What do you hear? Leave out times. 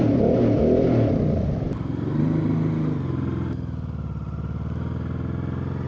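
Motorcycle engine running under way, its pitch rising and falling as it accelerates and eases off. The sound changes abruptly a few times where separate clips are cut together.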